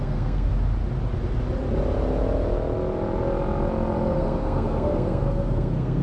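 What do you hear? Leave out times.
Car engine and road rumble heard from inside the cabin as the car moves off after ordering at the drive-thru.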